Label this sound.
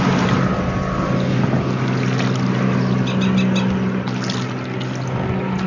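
motorboat engine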